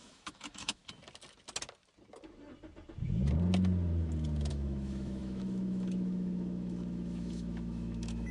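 A car engine starts about two and a half seconds in, flaring up briefly and then settling into a steady idle. Before it, a run of light clicks and rattles.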